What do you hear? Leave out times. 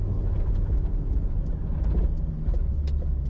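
Car engine and road noise heard from inside the cabin while driving, a steady low hum with a few sharp clicks.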